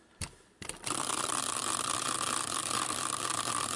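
A hand-spun caster wheel on a wooden base, used as a team randomizer wheel: a single sharp knock about half a second in, then from about a second in the wheel spins on its axle with a steady, even whirring.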